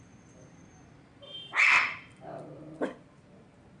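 A dachshund barks once, loud and short, about two seconds in, followed by a quieter, lower sound and a brief click.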